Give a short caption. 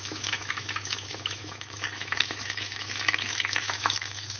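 Breaded croquettes deep-frying in a pot of hot oil.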